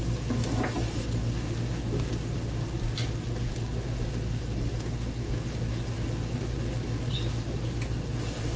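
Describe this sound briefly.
Diced bell pepper and dried minced onion sizzling steadily in olive oil in a nonstick skillet.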